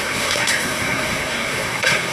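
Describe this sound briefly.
Campfire of dry sticks crackling, with a few sharp loud snaps and pops.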